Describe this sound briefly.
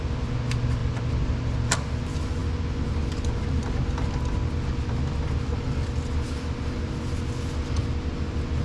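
Steady low mechanical hum.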